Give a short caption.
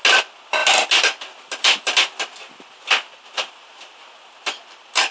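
Plastic baby bottle banged down onto a shelf by a baby's hand: about twenty irregular sharp knocks, some in quick pairs or clusters, with uneven gaps between them.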